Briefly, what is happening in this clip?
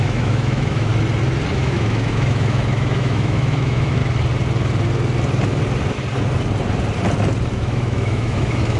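ATV engine running steadily with a low, even drone while riding over a cobblestone street, with a broad rumble of tyres and chassis over the stones.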